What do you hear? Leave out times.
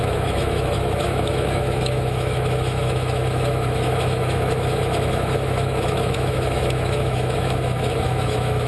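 Off-road vehicle engine running steadily while driving along a dirt trail.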